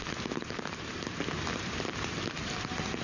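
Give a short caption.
Steady rain, with many separate drops tapping sharply on surfaces close by.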